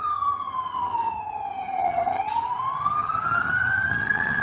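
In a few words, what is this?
fire engine siren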